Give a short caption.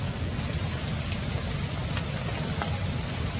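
Steady rushing background noise with a strong low rumble and a few scattered sharp clicks.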